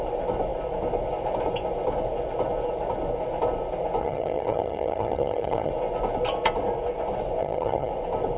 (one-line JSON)
{"title": "Necker, Paris, France - Paris Montparnasse station", "date": "2016-07-23 17:00:00", "description": "Recording of an escalator with a contact microphone. This is the war inside this banal object !", "latitude": "48.84", "longitude": "2.32", "altitude": "72", "timezone": "Europe/Paris"}